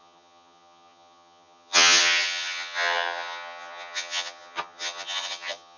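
A single rifle shot about one and a half seconds in, its report rolling away and echoing back over the next couple of seconds, followed by a run of sharp clicks and knocks.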